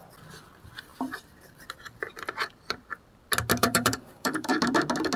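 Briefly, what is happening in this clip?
Small plastic toy kitchenware being handled and set down: scattered clicks, taps and rubbing of little plastic bowls, pots and utensils.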